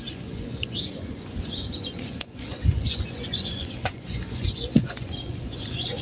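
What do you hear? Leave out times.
Water spinach leaves and vines rustling as they are handled and picked by hand, with sharp snaps of stems breaking off.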